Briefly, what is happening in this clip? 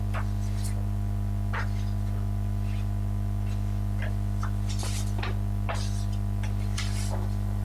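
Steady low electrical hum, like mains hum.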